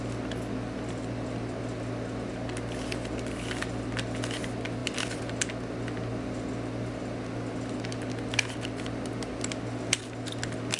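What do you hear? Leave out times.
Plastic Rubik's Cube being twisted by hand: irregular quick clicks and clacks as its layers are turned, over a steady low hum.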